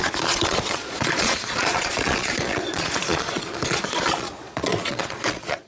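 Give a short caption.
Hands opening a small cardboard box and handling the plastic-wrapped rice bag inside: an irregular run of cardboard clicks, scrapes and plastic crinkling.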